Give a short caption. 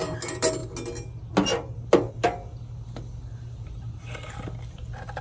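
Dishes or cooking utensils clinking and knocking as they are handled.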